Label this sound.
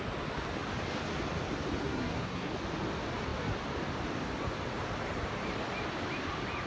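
ocean waves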